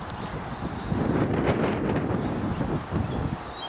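Wind buffeting the camera's microphone: a low rumble that grows louder about a second in and eases near the end. A faint high bird call sounds near the start.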